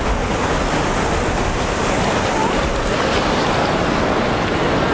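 Wind buffeting the microphone, a steady loud rushing, with light splashing from wading in shallow water.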